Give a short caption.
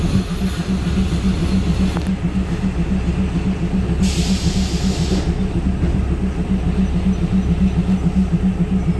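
Diesel train engine idling in a steady low drone while the train stands at a station.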